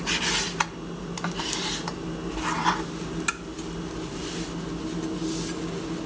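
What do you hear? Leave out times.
Chef's knife cutting through a branzino fillet and scraping on a plastic cutting board.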